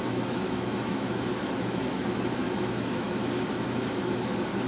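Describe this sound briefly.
Steady machine hum of a running motor, unchanging in pitch, with a few faint clicks as small metal pen parts are handled.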